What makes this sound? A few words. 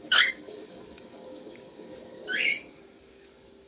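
cockatiel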